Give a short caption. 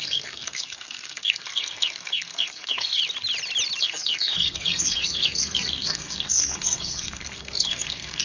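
Several small songbirds chirping and twittering in fast, high, overlapping trills over the steady sound of running water.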